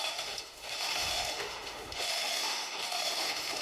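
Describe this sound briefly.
Chain hoist on a gantry crane lowering a heavy band saw, running in several short spurts with brief pauses between them.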